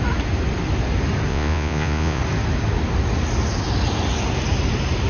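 Rainy city street ambience: steady traffic rumble and rain hiss. About three and a half seconds in, the tyre hiss of a passing vehicle on wet pavement swells and fades.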